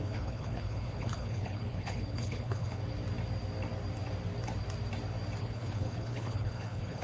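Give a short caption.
A sheet of origami paper handled and creased by hand: faint scattered clicks and ticks at uneven intervals, over a steady low electrical hum.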